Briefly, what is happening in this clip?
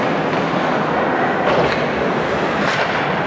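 Ice hockey rink sound during play: a steady hiss of skates on the ice, with a few sharp clacks of sticks and puck.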